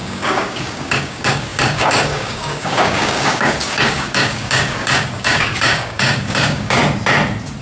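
Hammer blows on wood, struck in a steady run of about three a second; the run starts about a second in and stops near the end.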